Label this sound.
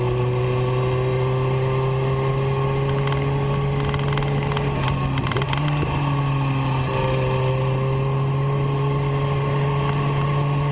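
motorcycle engine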